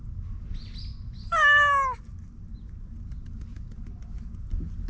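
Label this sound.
cat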